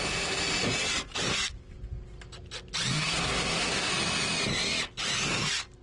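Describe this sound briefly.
Cordless drill boring holes through a corrugated metal roofing sheet.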